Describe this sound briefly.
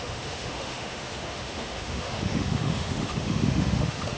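River in spate after heavy rain, its muddy floodwater rushing steadily over gravel and through clumps of grass.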